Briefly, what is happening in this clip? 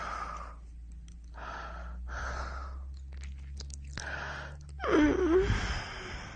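A person's heavy breathing.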